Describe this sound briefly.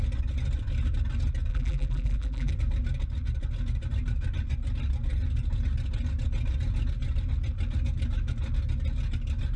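Motorboat under way at a steady speed: an even, low engine rumble mixed with the rush of churning wake water, the engine running smoothly.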